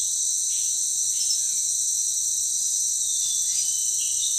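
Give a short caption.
Rainforest insects droning steadily at a high pitch.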